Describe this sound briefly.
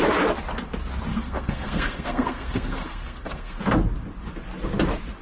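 Scattered knocks, clicks and clunks of gear being handled and moved about inside a tradesman's van.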